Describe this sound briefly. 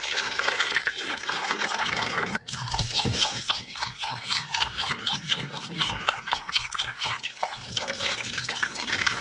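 Tap water running into a glass bowl of rice in a stainless steel sink while hands swish and rub the grains to wash them.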